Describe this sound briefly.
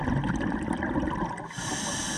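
Scuba diver breathing through a regulator, heard underwater: a short hiss on each inhalation alternates with a longer rushing gurgle of exhaust bubbles.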